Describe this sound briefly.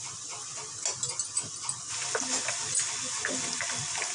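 A metal spoon tapping and scraping against a steel pot of boiled tomatoes, in scattered clicks.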